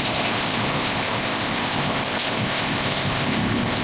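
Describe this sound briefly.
Steady heavy rain falling, with many small ticks of drops striking hard surfaces close by.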